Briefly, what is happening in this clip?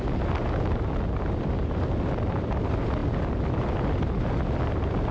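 Steady low rumble of a car on the move, with wind noise on the microphone and no change in pace.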